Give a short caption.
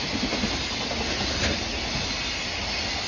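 Long container freight train passing at speed: a steady rumble with wheels clacking over the rail joints.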